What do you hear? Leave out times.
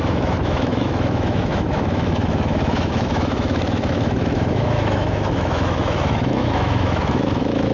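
Husqvarna 701's single-cylinder four-stroke engine running under way on a dirt trail.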